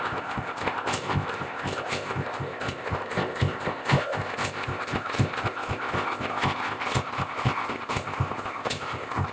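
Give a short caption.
Single-cylinder stationary diesel engine idling with a regular chugging beat.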